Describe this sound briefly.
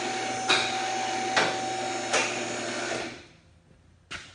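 Two-post vehicle lift raising.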